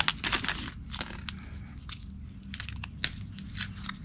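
Plastic packaging crinkling and crackling with scattered small clicks, as the tire pressure sensors and their batteries are unwrapped and handled.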